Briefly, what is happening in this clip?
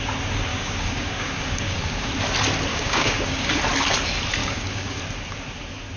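Swimming-pool water sloshing steadily.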